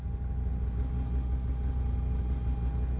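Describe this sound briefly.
2020 Polaris 850 Pro RMK snowmobile's two-stroke twin engine running under way, its note rising and falling with the throttle.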